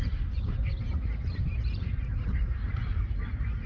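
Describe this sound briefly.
Birds calling, many short high calls scattered throughout, over a steady low rumble and the soft hoofbeats of a Friesian horse trotting on sand footing.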